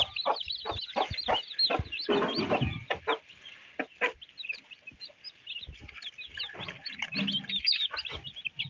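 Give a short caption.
Newly hatched native baladi chicks peeping in short, high cheeps.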